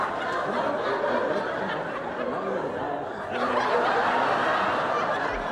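Studio audience laughing: a continuous wash of many people chuckling that swells again about three seconds in.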